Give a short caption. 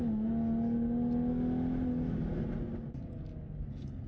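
Jaguar F-Type's supercharged 3.0-litre V6 revving hard and easing off again and again as the car is drifted through bends.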